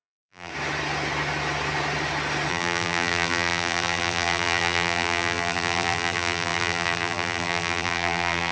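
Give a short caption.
An engine running steadily under a loud hiss of machinery noise, starting after a brief silence.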